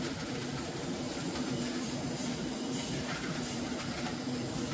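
LDPE/PP film scrap washing line running: a loud, steady machinery din with a constant hum from its motors, and faint scattered ticking on top.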